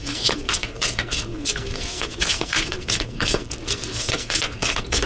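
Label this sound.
bell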